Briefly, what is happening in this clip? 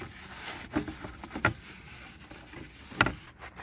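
Blue paper shop towel wiping and rubbing dust off the plastic side-mirror housing and the mirror glass, a steady rustling scrub with a few light knocks.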